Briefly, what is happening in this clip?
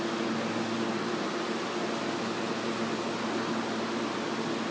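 Steady drone and hiss of a New York subway station corridor, a constant mechanical hum under it.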